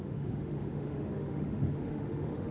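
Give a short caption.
A car on the move: steady engine and road rumble.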